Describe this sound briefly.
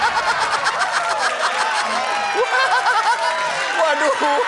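People laughing and calling out loudly.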